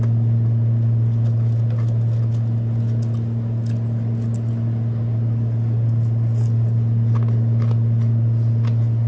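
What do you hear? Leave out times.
Steady low hum of a window air conditioner running, with faint clicks of chewing over it.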